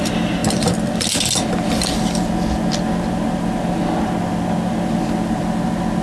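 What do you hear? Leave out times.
A few light clicks and knocks from hands handling a plastic dinosaur figure on its painting handle.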